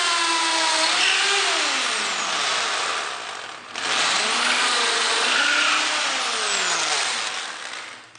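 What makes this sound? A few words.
electric drill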